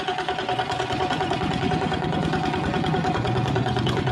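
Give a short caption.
Two-wheel walking tractor's ZT155 single-cylinder diesel engine running steadily under load as it pulls a disc plough through a flooded, muddy paddy.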